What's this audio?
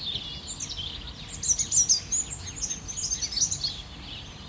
amb - outdoor birds crows
ambience, ambiance, ambient, soundscape, nature, galiza, field-recording, crows, outdoor, birds